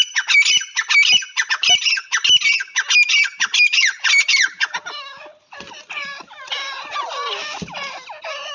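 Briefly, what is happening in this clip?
Female grey francolins calling.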